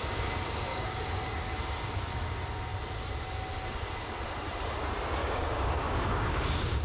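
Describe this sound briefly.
Avro RJ85 four-engined jet taxiing, its turbofans giving a high whine over a low rumble.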